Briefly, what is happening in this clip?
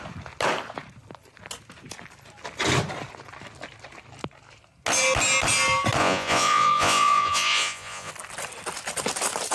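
Pistol shots during a practical-shooting stage run.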